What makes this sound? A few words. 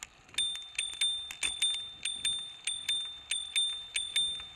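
bicycle bell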